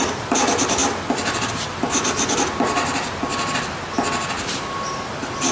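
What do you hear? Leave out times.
Pencil scratching on paper in many short, irregular strokes as words are written and lines and a curve are drawn.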